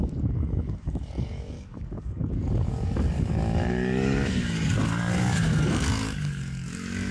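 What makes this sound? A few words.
dirt bike engine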